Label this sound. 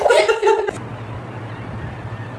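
laughter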